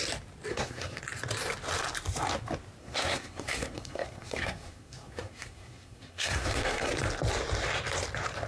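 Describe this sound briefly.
Stacks of vintage paper ephemera and card being rifled through by hand in a box: dry paper rustling and crinkling in irregular strokes.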